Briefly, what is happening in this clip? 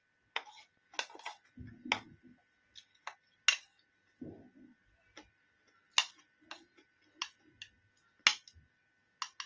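Metal spoon clinking and scraping against a bowl while eating: about a dozen sharp, irregularly spaced clinks, with soft chewing and mouth sounds between them.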